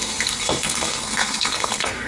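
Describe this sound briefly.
Eggs frying in oil in a hot two-cup frying pan: a few sharp taps and clicks of pan and utensils.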